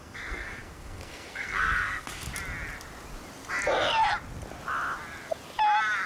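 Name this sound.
crow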